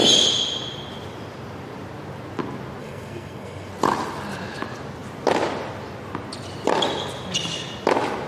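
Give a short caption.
Tennis ball struck back and forth with rackets in a baseline rally on a hard court.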